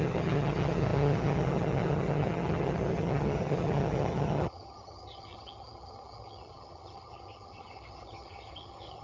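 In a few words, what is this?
motorboat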